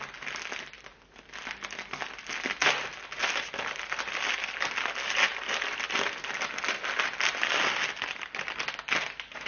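Plastic and paper packaging crinkling and rustling as hands unwrap a rolled fabric basket liner, a busy crackle from about a second in until near the end.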